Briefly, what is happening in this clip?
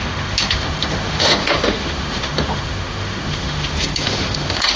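Steady background rumble with a scattering of sharp clicks and small rattles, about seven in all.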